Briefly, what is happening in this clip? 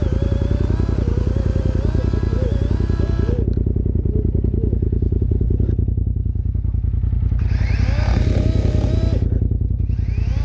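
Chainsaw cutting through a fallen tree, its pitch wavering as it bites under load.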